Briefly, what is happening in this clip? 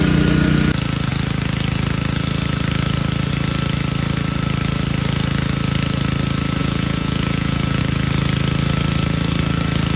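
Honda self-propelled walk-behind grass mower's small engine running steadily under load as it cuts tall grass.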